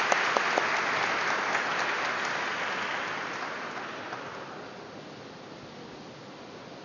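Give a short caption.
Audience applauding.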